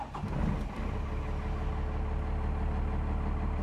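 12-valve Cummins inline-six diesel in a Chevy K30 squarebody starting up, heard from inside the cab. It catches about a second in and settles into a steady idle.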